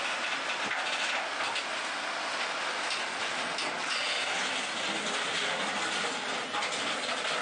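Heavy mobile crane moving over a steel lowboy trailer's deck and ramp, a steady mechanical rushing noise with scattered clanks and clicks of metal.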